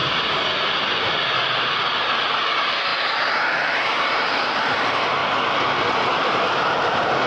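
Large-scale model train, an Amtrak-liveried diesel locomotive pulling bilevel passenger cars, rolling past close by: a steady whirring of motors and wheels on the rails, with a pitch dip as the locomotive goes by about two and a half to three and a half seconds in.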